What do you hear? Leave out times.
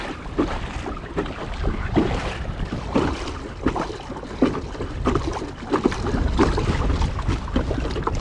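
Wind buffeting the microphone in a low rumble, with choppy waves slapping irregularly against the plastic hull of a small Pelican Bass Raider boat.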